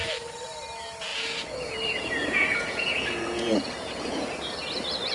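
Birds chirping and twittering over steady outdoor background noise.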